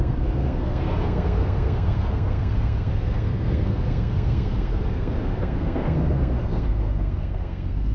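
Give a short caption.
Off-road vehicle driving slowly over a rough dirt and rock trail: a steady low engine and drivetrain rumble with a few light knocks.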